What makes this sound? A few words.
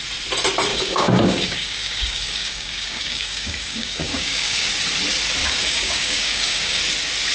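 frying pan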